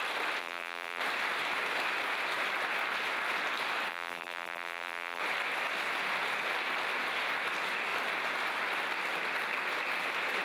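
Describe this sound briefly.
Audience applauding.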